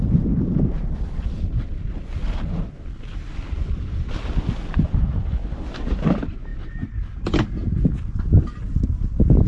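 Wind buffeting the microphone, a steady low rumble, with a few short sharp knocks in the second half.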